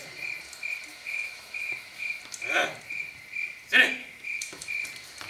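Crickets chirping in an even pulse about twice a second, a night-time ambience, with two short louder calls breaking in around the middle.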